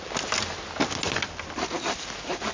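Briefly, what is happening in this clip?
Sharp snaps and cracks of twigs and small branches on a fallen conifer, with rustling of its foliage.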